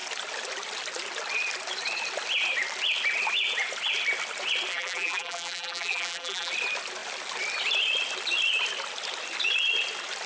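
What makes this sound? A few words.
tortoise eating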